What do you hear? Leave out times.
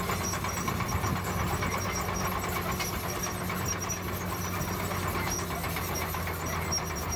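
Bulldozer's diesel engine running steadily at work.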